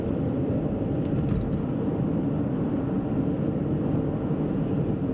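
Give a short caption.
A car driving at steady speed: a continuous rumble of tyres and engine.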